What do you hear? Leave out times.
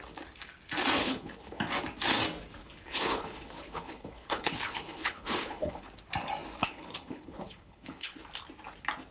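Close-miked eating sounds of a sauce-coated fried chicken leg being bitten, chewed and sucked off the bone: irregular wet smacks and chewing noises.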